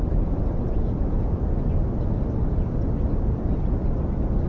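Steady, deep rumbling noise with no changes, heaviest in the low end, with a few faint high ticks.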